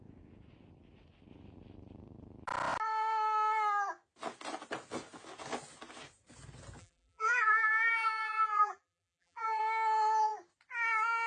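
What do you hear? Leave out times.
Domestic cats meowing: three long meows that rise and fall in pitch.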